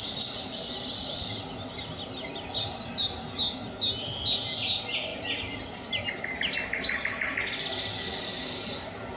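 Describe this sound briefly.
Nightingales singing in a dawn chorus: phrases of quickly repeated notes, clicks and trills.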